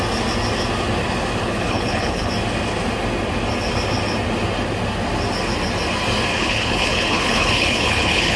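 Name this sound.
ambient noise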